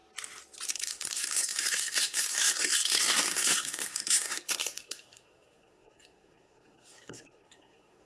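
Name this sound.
plastic wrapper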